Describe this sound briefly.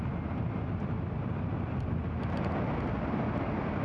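Steady running noise of an N700 series Shinkansen train at speed, heard from inside the passenger cabin.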